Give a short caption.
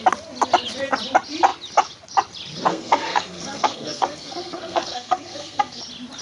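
A flock of free-range chickens clucking.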